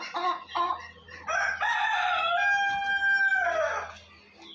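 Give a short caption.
Ayam Cemani chickens calling.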